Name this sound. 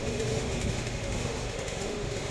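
petrol engine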